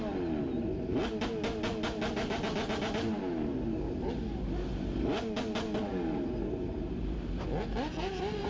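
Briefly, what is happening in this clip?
Supercharged inline-four of a 2020 Kawasaki Z H2 with an SC-Project CRT exhaust, running at low speed.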